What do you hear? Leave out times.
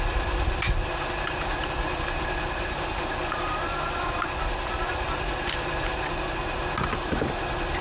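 Scattered sharp clicks and clinks of pliers and a screwdriver prying at the plastic housing of a Mikuni lawn mower fuel pump.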